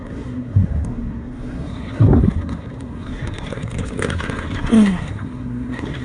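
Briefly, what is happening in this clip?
A few hollow knocks against a fishing kayak's hull.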